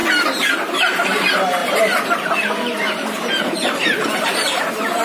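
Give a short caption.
A crowd of caged chickens clucking and squawking agitatedly as birds are grabbed.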